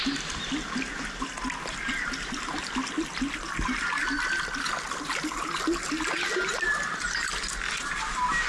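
Early-morning birdsong: many short chirps, over a low call repeating about four times a second. A brief rush of noise near the end.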